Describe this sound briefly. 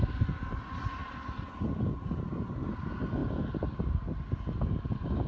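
Helicopter circling overhead: a steady drone with a faint high turbine whine.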